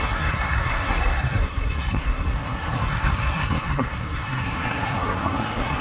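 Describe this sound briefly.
Gleaner S77 combine harvester running steadily, a constant machine whine over engine noise, with low wind rumble on the microphone.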